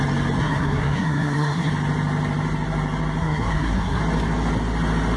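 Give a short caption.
Vehicle engine and road noise heard from inside the cab while driving in traffic.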